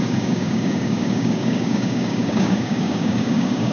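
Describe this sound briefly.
A 3830 self-propelled hay windrower running, its engine and sickle-bar header working, with the sickle driven by a freshly repaired wobble box.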